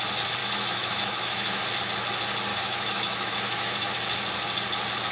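Atlas metal lathe running at a steady speed, its motor and spindle drive giving a steady low hum with a thin high whine over it.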